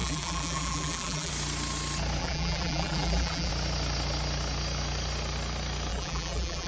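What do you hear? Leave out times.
Woodmizer LT15 sawmill's engine running at a steady speed.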